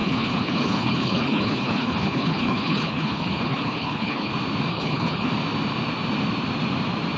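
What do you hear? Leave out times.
Steady rushing noise of ocean surf and wind at the nest camera's microphone.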